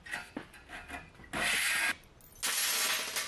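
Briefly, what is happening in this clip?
Small angle grinder grinding steel in several loud spells. Between the spells its motor keeps running with a steady hum, with a few sharp ticks.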